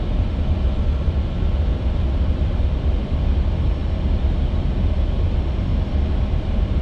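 Steady flight-deck noise of an Airbus A320 on final approach, heard inside the cockpit: a deep rumble of airflow and engines with an even hiss above it.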